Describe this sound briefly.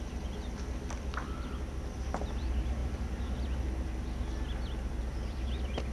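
Volvo VN semi truck's diesel engine idling steadily, with birds chirping now and then.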